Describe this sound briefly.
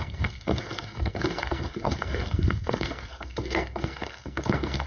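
Raw chicken thighs being mixed and squeezed by hand with seasoning in a plastic basin: irregular wet squelches and slaps of meat against meat and against the basin.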